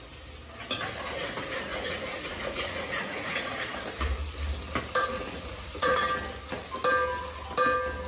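Sliced onions and green chillies sizzling in hot oil in an aluminium pot while a metal ladle stirs them. From about halfway on, the ladle knocks against the pot again and again, one or two knocks a second, each ringing briefly.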